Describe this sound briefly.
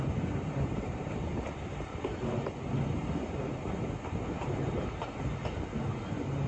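Diesel-hauled heritage train running along the track, with the steady noise of wheels on rails.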